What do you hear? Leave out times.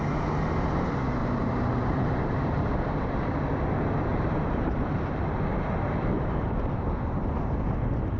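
A car driving at highway speed: steady tyre and road noise under a low engine hum.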